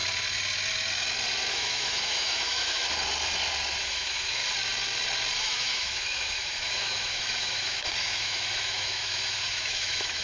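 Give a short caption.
Yamaha XT1200Z Super Ténéré's parallel-twin engine running at low revs on a dirt track, its pitch stepping up and down with the throttle, under a steady hiss.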